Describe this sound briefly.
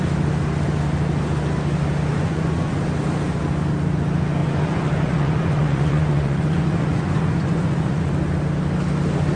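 Boat engine running steadily, a low drone under wind and water noise.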